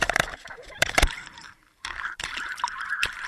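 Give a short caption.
Water rushing and sloshing around an underwater camera as the fishing rig is pulled through the water, with many sharp knocks and clicks against the housing.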